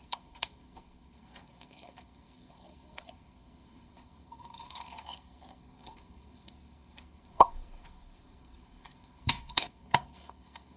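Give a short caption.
Korean melon being peeled with a Y-peeler: quick rasping strokes of the blade over the rind.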